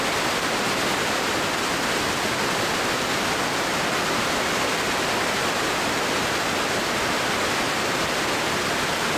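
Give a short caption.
Crystal River water rushing and falling past the mill, a steady even rush of white water.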